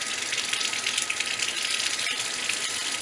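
Kitchen tap running a steady stream of warm water over the bristles of a makeup foundation brush to wet it, with a thin steady whistle in the flow; the water stops shortly before the end.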